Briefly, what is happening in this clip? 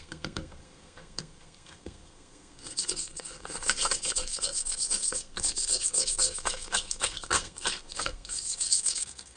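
Straight razor blade being scrubbed and rubbed by hand in a tub of water to strip off the residue loosened by the rust remover.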